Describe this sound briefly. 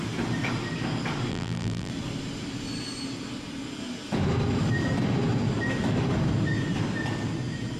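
Welding positioner tilting its table under pendant control, its geared drive running in steady mechanical noise with scattered metallic knocks.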